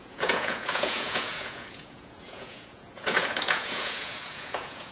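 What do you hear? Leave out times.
Spoonfuls of dry chia seeds tipped into a plastic blender jar: three rustling, hissing pours that each trail off, with a few light clicks of the spoon and jar between them.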